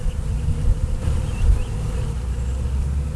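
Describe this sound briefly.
Many honey bees flying in and out of a hive entrance, a steady buzz of their wings, the colony active again after winter.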